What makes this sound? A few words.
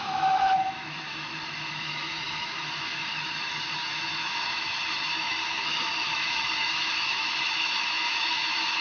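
steam locomotive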